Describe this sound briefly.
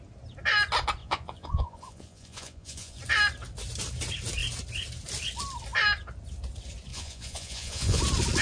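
Chicken clucking.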